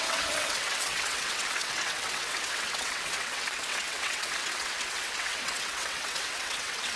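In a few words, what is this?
audience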